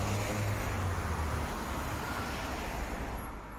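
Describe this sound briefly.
A motor vehicle passing close by.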